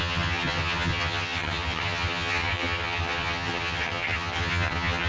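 Mountain bike climbing slowly up a dirt trail: tyres crackling over grit and small stones, with scattered clicks and irregular low thumps on the microphone.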